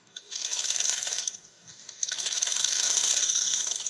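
Domestic sewing machine stitching fabric in two runs: a short burst of rapid needle-stroke clatter about half a second in, then after a brief pause a longer run that starts about two seconds in.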